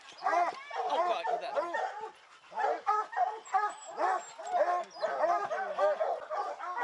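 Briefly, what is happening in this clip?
A pack of hunting hounds baying at a bear holed up in a rock den.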